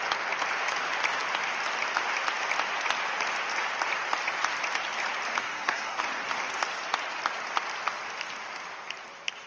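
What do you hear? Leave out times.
Audience applauding.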